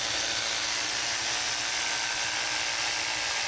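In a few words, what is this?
power tool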